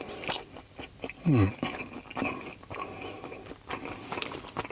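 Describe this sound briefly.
A man chewing a mouthful of chicken-and-vegetable rice ball close to the microphone: soft wet chewing with many small clicks and smacks.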